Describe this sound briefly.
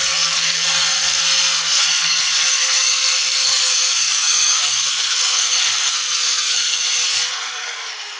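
Electric angle grinder grinding burrs off the freshly cut edge of a steel yard-tractor rim, a steady whine with metal rasping against the disc.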